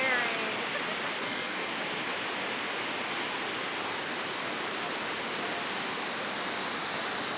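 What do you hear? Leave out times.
Steady roar of Niagara Falls, a dense, even rush of falling water.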